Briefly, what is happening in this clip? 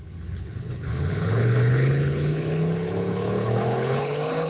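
Race cars, a turbocharged K-swapped Toyota MR2 and an LS V8 Fox-body Mustang, running at full throttle in a drag race.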